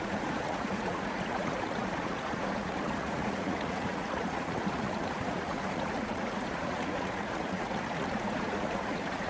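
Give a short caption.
Flowing stream: an even, unbroken rush of running water.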